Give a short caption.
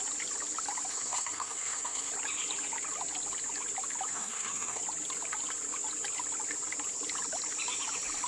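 Forest ambience: a steady high-pitched insect drone over a dense, fine crackle.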